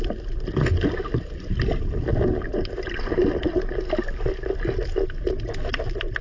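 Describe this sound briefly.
Underwater sound picked up by a submerged camera: a steady muffled rush of water, scattered with small clicks and knocks.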